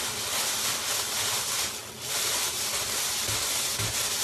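Doubled plastic grocery bags holding flour and cornflakes crinkling and rustling as they are shaken to mix the chicken coating. There are two dull thumps near the end.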